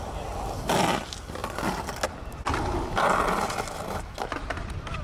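Skateboard wheels rolling on concrete, with two loud scrapes, one about a second in and a longer one from near the three-second mark, as the board grinds along the edge of a concrete ledge.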